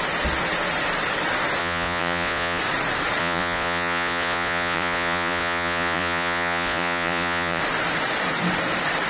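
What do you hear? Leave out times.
Heavy rain pouring down steadily, an even hiss.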